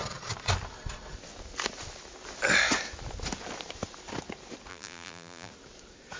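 Camera handling noise and footsteps crunching in snow: irregular clicks, knocks and rustles, with one louder crunching rustle about two seconds in.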